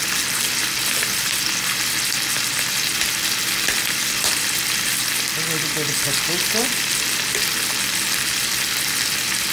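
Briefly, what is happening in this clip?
Sliced potatoes, onions and bell peppers sizzling in oil in a frying pan, with scattered sharp pops and crackles.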